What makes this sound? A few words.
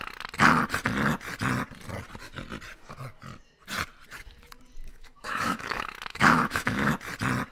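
dog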